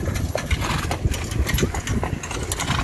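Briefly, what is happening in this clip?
Hoofbeats of a harness horse pulling a two-wheeled cart past on a dirt track.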